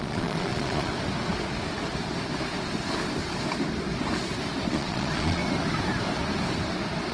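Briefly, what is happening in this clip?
Ocean surf breaking and washing around horses wading through the waves, with their legs churning the water, heard through steady wind noise on the microphone.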